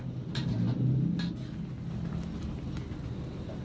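Chili paste sizzling and bubbling in a steel wok as it fries until the oil separates from it, with a metal spatula knocking against the wok three times in the first second and a half.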